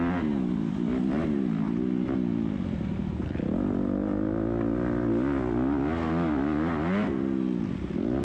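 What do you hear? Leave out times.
Motocross bike engine, heard from on board, revving up and down over and over as the rider accelerates, shifts and rolls off the throttle around a dirt track.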